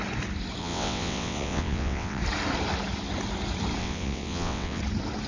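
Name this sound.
sea waves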